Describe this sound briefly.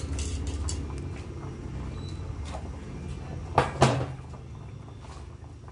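Metal tongs knocking and scraping against an aluminium cooking pot while pushing kangkong leaves down into the simmering broth: a few sharp clinks.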